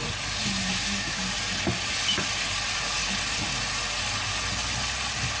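Tomato-and-onion curry masala sizzling in a frying pan over a high flame while a wooden spoon stirs it, the masala being fried (bhuna) with a little water added. Two sharp knocks, the spoon against the pan, about two seconds in.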